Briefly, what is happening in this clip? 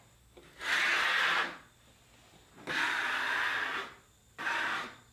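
Hand scraper pushed along the rough-sawn face of a freshly milled quarter-sawn board, three scraping strokes.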